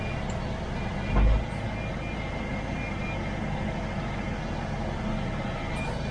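MAN TGX truck running steadily along the road, engine and rolling noise together, with one short, loud low thump about a second in.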